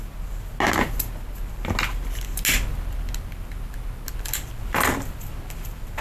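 Scissors snipping ribbon or fabric: about five short, separate snips, three of them louder.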